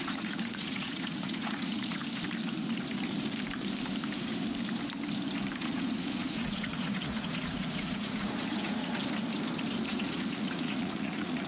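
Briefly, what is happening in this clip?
Chicken deep-frying in oil in a large cast-iron cauldron: a steady, dense crackling sizzle, with a steady low rumble underneath.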